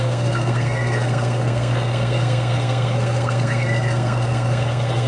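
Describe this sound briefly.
CNC-controlled ShopTask lathe-mill combo running at low spindle speed with a steady low hum while threading an aluminium part.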